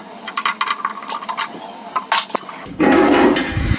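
Perforated sheet-metal grille cover being taken off the underside of an inverter: light metallic clicks and rattles, then a louder scraping rattle about three seconds in as the grille comes free.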